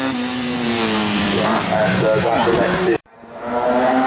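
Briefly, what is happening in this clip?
Historic single-seater racing car engines being driven hard.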